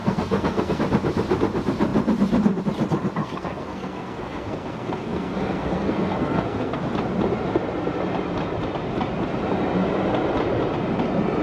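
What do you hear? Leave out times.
Steam-hauled passenger train headed by a BR Ivatt tank locomotive passing by, its wheels clattering over the rail joints.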